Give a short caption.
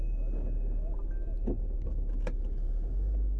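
Jeep driving a rough off-road trail, heard from inside the cabin.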